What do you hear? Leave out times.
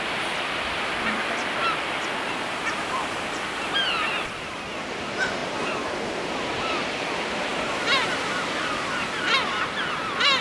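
Seabird colony calling: gulls, guillemots, razorbills and kittiwakes giving short calls over the wash of the sea.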